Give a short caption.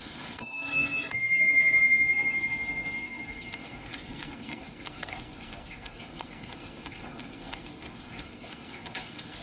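Warmink Dutch mantel clock striking on its two bells.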